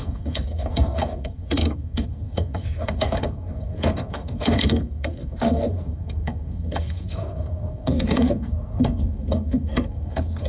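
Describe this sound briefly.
Irregular clicks and knocks of hand work on a fuel pump assembly, a few sharper ones standing out, over a low steady hum.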